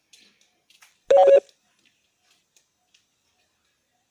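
A single short, loud beep-like tone about a second in, lasting about a third of a second. Around it are faint clicks from the tripod's aluminium legs being handled.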